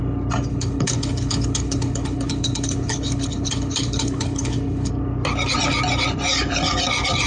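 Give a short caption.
Wire whisk clicking and scraping against a metal saucepan, whisking egg yolks into melted butter and lemon juice for hollandaise.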